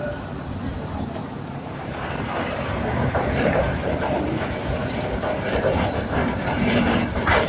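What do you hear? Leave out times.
Melbourne E-class low-floor trams rolling past along a city street, a steady running rumble under a thin steady high whine.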